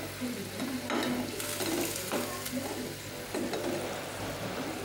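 Metal utensil knocking and scraping against a pan as blocks of curly instant noodles are stirred in boiling water, with several sharp clinks about a second apart, over a steady sizzle of frying.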